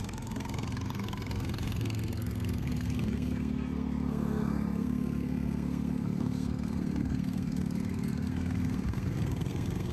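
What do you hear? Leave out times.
Small engine of a motorized banca boat running steadily as the boat passes along the river.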